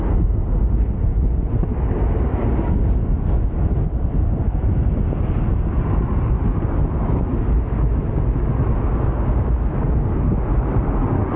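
Hong Kong double-decker tram running along its street rails, a steady, even running noise heaviest in the low end, with wind buffeting the microphone.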